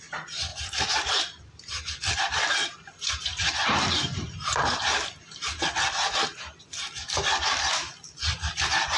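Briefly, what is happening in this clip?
Knife slicing raw pork into chunks on a thick wooden chopping block.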